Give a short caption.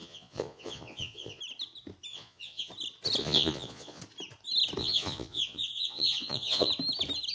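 Ayam Cemani chicks peeping constantly, many short high chirps overlapping.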